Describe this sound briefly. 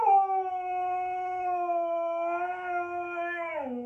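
Siberian husky howling.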